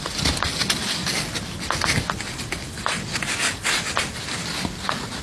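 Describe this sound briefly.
Donkeys' hooves stepping on dry leaves and stony ground: scattered sharp clicks and knocks.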